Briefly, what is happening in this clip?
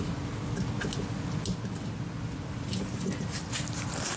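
Scattered small clicks and rustles of gloved hands pushing wire connectors onto the terminals of a golf cart's forward/reverse switch.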